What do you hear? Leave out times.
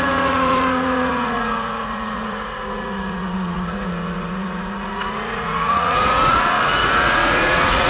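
Motorcycle engine heard from an onboard camera over a constant rush of wind noise.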